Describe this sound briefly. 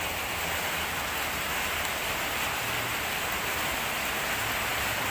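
Steady rain falling, an even hiss at a constant level.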